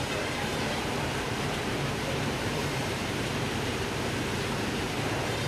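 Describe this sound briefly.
Steady, even din of a fish-processing line running: conveyor belts and machinery with a wash of water, level throughout with no distinct knocks or events.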